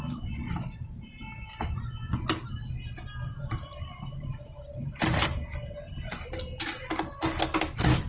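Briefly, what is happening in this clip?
Scattered clicks and knocks of a screwdriver and small plastic and metal parts as the anti-vibration damper on an Oleo-Mac 937 chainsaw's handle is unscrewed and fitted again.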